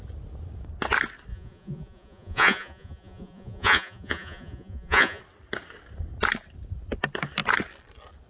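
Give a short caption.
Suppressed CZ Scorpion Evo 3 9mm carbine firing single aimed shots, about sixteen in a row.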